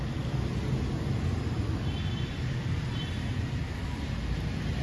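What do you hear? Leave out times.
Street traffic.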